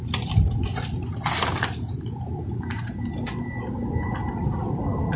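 Rustling of plastic wrapping and handling knocks as a solar floodlight and its panel are carried, over a steady low outdoor rumble. A faint, thin, steady high tone comes in about three seconds in.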